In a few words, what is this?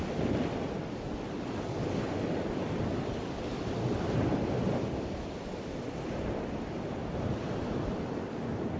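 water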